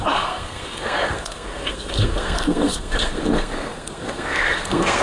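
Boys wrestling: hard breathing and scuffling, with soft thuds of feet and bodies on a rug-covered floor. A single sharp click about a second in.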